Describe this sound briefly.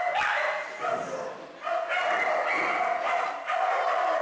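A group of small dogs and puppies whining, yipping and barking over one another as they jump up at a person. Their high-pitched calls overlap into an unbroken chorus.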